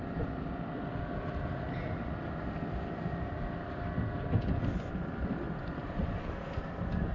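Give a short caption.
A small wooden fishing boat's engine running steadily, a dense low rumble with a steady hum over it.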